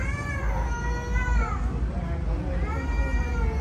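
A young child crying in two long, wailing cries, each rising and then falling in pitch; the second begins a little before the end.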